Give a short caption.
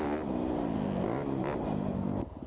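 2017 Yamaha YZ250F four-stroke single-cylinder motocross engine under hard riding, its pitch rising and falling over and over as the throttle is opened and closed and the gears change.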